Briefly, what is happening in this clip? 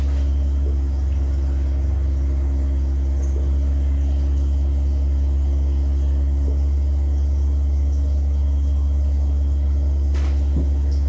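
Subwoofer playing a steady low tone that sets the water in a dish on its cone into rippling standing-wave patterns.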